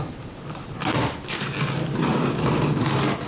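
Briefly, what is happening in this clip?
Hands opening a cardboard box: scraping and rustling of cardboard flaps and packing tape.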